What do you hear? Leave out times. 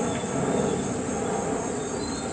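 Steady high-pitched chorus of crickets with a fast, even pulsing trill, over the low rush of river water running over stones. A few short high chirps come and go.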